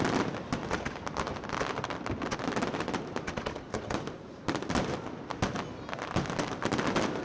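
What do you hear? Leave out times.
Aerial fireworks display.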